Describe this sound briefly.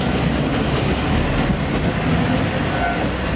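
JR Kyushu 817 series electric train running past close by, its wheels clattering over the rail joints.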